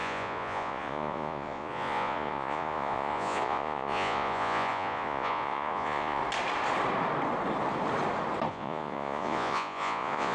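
Ice hockey play: skate blades scraping and carving the ice over a steady rink hiss, with sharp clacks of sticks and puck scattered through, the loudest knocks near the end as play comes toward the goal.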